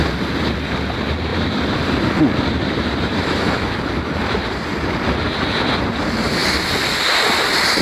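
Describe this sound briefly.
Wind noise on the microphone and water rushing under a kiteboard as it planes across shallow water.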